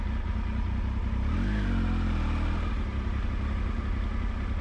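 Motorcycle engine running while riding, with a short rise in revs about one and a half seconds in before settling again.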